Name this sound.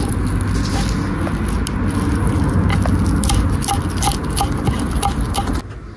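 rooster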